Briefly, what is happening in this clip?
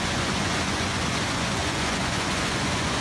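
Rain-swollen river rushing over boulders and pouring over a rock ledge in white water: a steady, dense rush of water.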